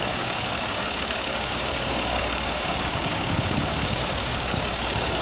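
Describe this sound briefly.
Loud rushing hiss at a wildfire where a fire hose sprays water into burning trees, with voices.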